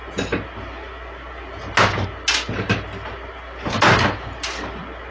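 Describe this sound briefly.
Chocolate bark being snapped into pieces by hand on a metal baking sheet: a scattered series of sharp snaps and knocks.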